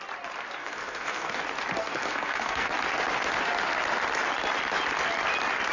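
Crowd of people applauding. The clapping fades in from silence and grows steadily louder.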